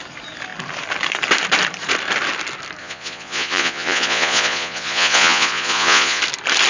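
Rustling and crinkling with several sharp knocks as balls of boiled potato dough are pressed flat under a thali plate to shape papad.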